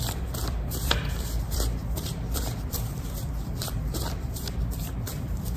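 A deck of cards being shuffled by hand: a string of soft, uneven card clicks and slaps over a low steady hum.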